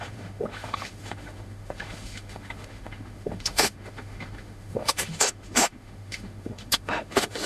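Glass noodles from a bowl of hot and sour noodles being slurped and chewed: a string of short wet slurps, sucks and mouth smacks, sparse at first and coming thick and fast from about halfway through, over a low steady hum.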